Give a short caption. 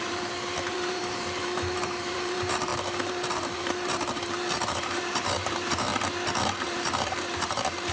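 Electric hand mixer running steadily with a constant whine, its wire beaters creaming butter and brown sugar and rattling against a stainless steel bowl.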